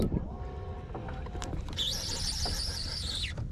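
Baitcasting reel's drag giving line to a hooked, fast-running fish: short squealing tones in the first half, then a high buzzing run of drag for about a second and a half.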